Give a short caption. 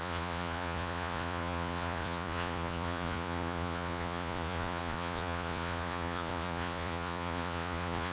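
Light rain pattering on the water of a garden pond: a steady, even patter with faint scattered ticks of single drops.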